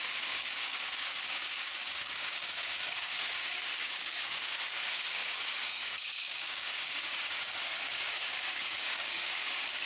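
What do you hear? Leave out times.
Several Lionel toy trains running at once on three-rail metal track, their motors and wheels making a steady, even rush of noise.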